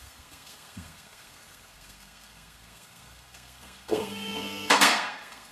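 Car lift raising the car body: a short, steady, flat-pitched hum of the lift motor about four seconds in, ending in a loud sudden rushing burst that fades within half a second. Before that there is only a steady low hiss.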